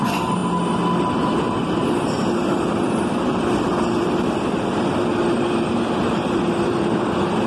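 MBTA Green Line light-rail train pulling out along the far track of an underground station, a steady rumble. A faint high tone fades out early on, and a steady humming tone comes in about two seconds in.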